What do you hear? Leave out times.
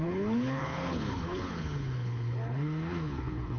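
Snowmobile engine revving up and down repeatedly while riding through snow.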